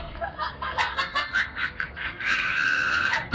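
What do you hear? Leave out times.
Quick bursts of laughter.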